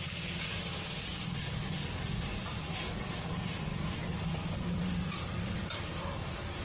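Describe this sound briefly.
Food frying with a steady sizzle, with a few light clicks through it.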